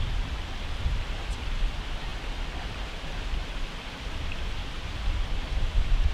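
Wind rumbling on the microphone over a steady hiss, the rumble rising and falling in gusts.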